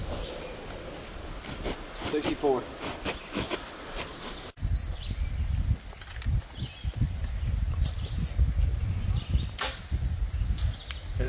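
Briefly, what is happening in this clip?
Compound bow shots at foam 3D targets: sharp snaps of the string releasing and arrows striking, with rumbling wind and handling noise on the microphone between them.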